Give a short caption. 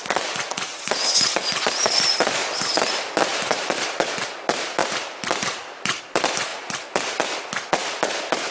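The 'Real Steel' firework cake firing its sequence.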